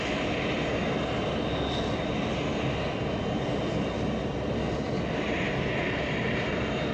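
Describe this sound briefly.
Boeing 727-200 freighter's three Pratt & Whitney JT8D-7B turbofans running at taxi power: a steady jet engine noise.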